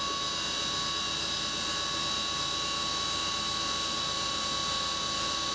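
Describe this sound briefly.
CNC mill spindle driving an end mill through a relief cut under flood coolant: a steady high-pitched whine over the hiss and splash of the coolant.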